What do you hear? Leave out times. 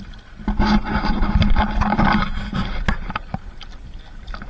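Small waves lapping and splashing against a kayak hull close to the microphone, a steady wash of water noise.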